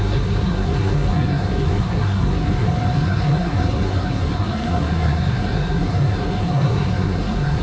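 Cessna 340's twin turbocharged six-cylinder piston engines running steadily at low power as the plane taxis onto the runway and lines up for takeoff, heard from inside the cabin, with a thin steady tone above the engine drone.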